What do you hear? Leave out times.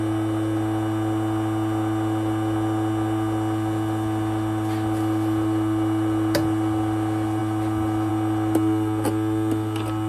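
Ultrasonic cleaner running with coins in its water bath: a steady electric hum that holds unchanged throughout.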